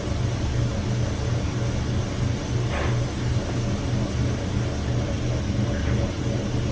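Kitchen tap water running steadily as potatoes are washed under it, over a steady low hum.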